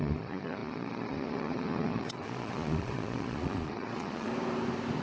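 Twin Pratt & Whitney R-1830 Twin Wasp radial engines of a Douglas C-47 Dakota flying overhead, a steady drone.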